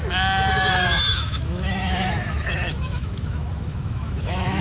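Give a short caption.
A herd of goats bleating again and again, one call after another and sometimes overlapping, over a steady low rumble.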